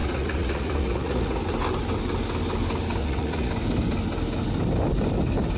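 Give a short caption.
Diesel farm engines running steadily: a Kartar 4000 combine harvester unloading grain into a tractor trolley, with a Swaraj 724 XM Orchard tractor idling alongside.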